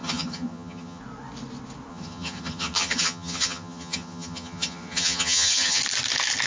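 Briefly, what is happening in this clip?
A few light clicks of cards being handled.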